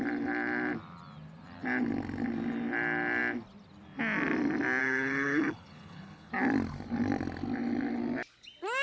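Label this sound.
cat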